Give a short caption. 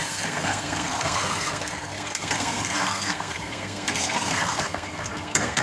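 A metal ladle knocking and scraping against a metal cooking pot.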